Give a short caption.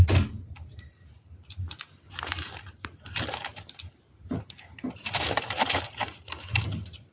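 Budgerigar pecking and husking seeds from a millet spray: irregular bursts of crackly crunching and rustling.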